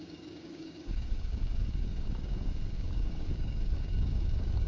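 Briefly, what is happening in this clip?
Motor scooter riding, a steady low engine hum under one held tone.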